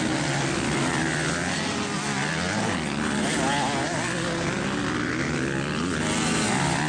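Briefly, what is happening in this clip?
Several motocross bikes revving hard through a dirt-track corner. Their overlapping engine notes rise and fall as riders pass one after another.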